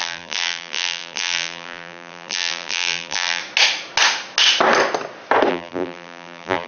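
Chipping hammer striking the welded seams of a microwave oven transformer's steel core: a quick run of sharp metallic knocks, each with a short ring, about two to three a second, with a brief pause about one and a half seconds in. The blows break the welds that hold the transformer's bottom plate.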